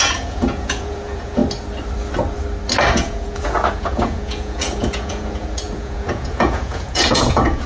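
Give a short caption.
Irregular metal clicks and knocks of hand tools working on a brake caliper's bolts, with a few louder knocks among lighter ticks.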